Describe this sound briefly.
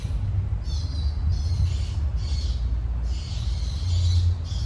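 Birds calling.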